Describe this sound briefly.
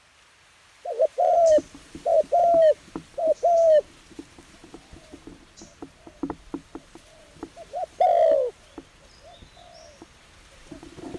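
Dove cooing.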